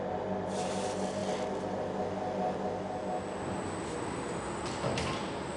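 Steady hum of industrial machinery in a factory hall, with a hiss about half a second in and a few light knocks later.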